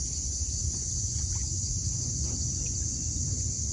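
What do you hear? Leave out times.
Kayak sitting on the water: a steady low rumble.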